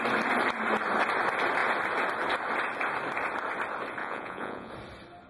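Audience applauding, a dense patter of many hands clapping that slowly fades away over about five seconds.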